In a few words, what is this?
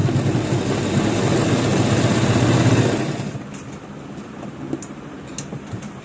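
sewing machine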